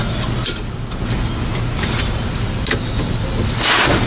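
Sharp metal clicks of a combination wrench being fitted to and worked on a brake caliper mounting bolt, with a short scraping burst about four seconds in.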